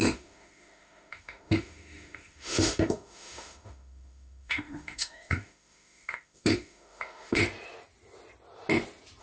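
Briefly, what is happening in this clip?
Wooden rolling pin working pie crust dough on a floured silicone mat: irregular sharp clicks and soft knocks as the pin is rolled, lifted and set back down.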